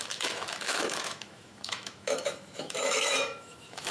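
Flat blade scraping soft lard out of its paper-lined carton into a saucepan: rubbing and scraping with paper rustling, in two spells, the second longer and louder.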